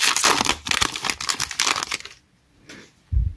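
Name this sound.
foil wrapper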